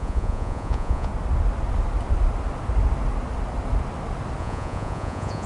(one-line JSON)
{"title": "Ringwood Ford Bottom, Minstead, UK - 042 Birds, diginoise", "date": "2017-02-11 15:40:00", "latitude": "50.89", "longitude": "-1.63", "altitude": "86", "timezone": "GMT+1"}